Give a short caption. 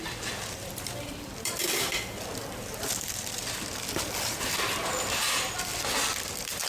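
Food-stall handling sounds: clinks of dishes and utensils and crinkling of packaging in short, irregular bursts.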